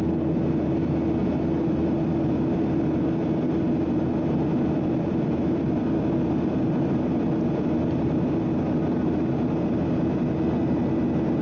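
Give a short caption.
Boeing 737-800 cabin noise in flight: the steady drone of its CFM56-7B turbofans and rushing airflow, with a constant low hum running through it.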